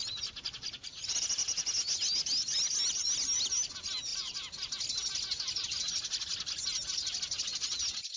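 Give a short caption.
Dense, busy chirping of Eurasian tree sparrows squabbling, mixed with calls of other small birds.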